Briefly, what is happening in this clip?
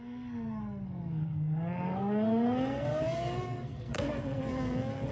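Cars doing burnouts and donuts.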